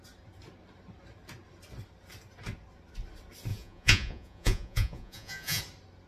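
Bloom four-tier greenhouse frame poles and connectors knocking and clicking as they are handled and fitted together: scattered light taps, with two louder knocks about halfway through and a short rustle just after.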